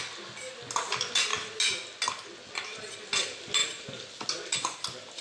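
Metal spoon scraping and knocking against the inside of a stainless-steel mixer-grinder jar, a quick irregular run of clinks and scrapes, as a ground paste is scooped out into a pan.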